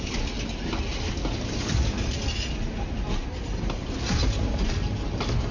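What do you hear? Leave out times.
Bangladesh Railway intercity passenger train rolling slowly past along the platform. Its wheels rumble and clack over the rail joints.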